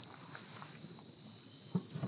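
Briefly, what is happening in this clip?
Night insects chirring in a continuous high trill.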